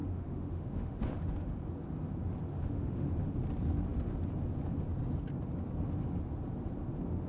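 Steady low rumble of a Toyota car on the move, engine and road noise heard from inside the cabin, with one faint click about half a second in.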